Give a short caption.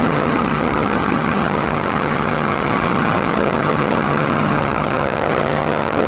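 Diesel farm tractor engines running.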